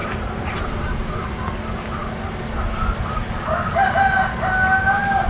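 A rooster crowing once, faintly, starting about three and a half seconds in: one call of a little under two seconds, in a few linked parts.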